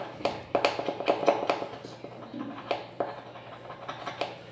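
Thin metal spatula scraping and ticking against the metal dome contacts of a button phone's keypad sheet, rubbing off the buildup that keeps the keys from working. Quick strokes come close together for the first couple of seconds, then fewer and more spaced out.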